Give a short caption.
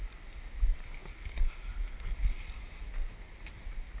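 Footsteps of a person walking slowly through leafy forest undergrowth, with plants swishing against legs and gear and dull thumps of the steps.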